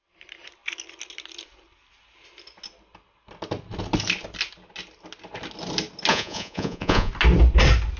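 Keys jangling and clicking at a door lock, with the lever handle and latch clicking as the door is unlocked and opened; the sound is loudest near the end, with a low thump as the door comes open.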